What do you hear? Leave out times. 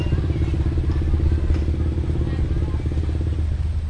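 A motorcycle engine running at a steady, low pitch close by, wavering slightly.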